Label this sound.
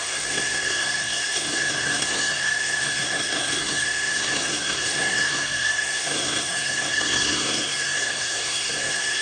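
hand mixer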